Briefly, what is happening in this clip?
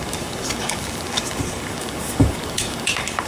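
Light metallic clicks and taps of a T-handle Allen key and small bolts being handled on an engine.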